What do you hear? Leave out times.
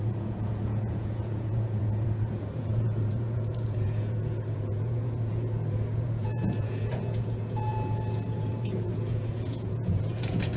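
Otis traction elevator car travelling, heard from inside the cab as a steady low hum with ride rumble.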